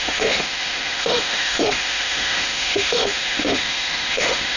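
Potato and tomato pieces sizzling in hot oil in a kadhai while a metal spatula scrapes and turns them, stirring in salt. A steady sizzle with about seven scraping strokes, one every half second or so.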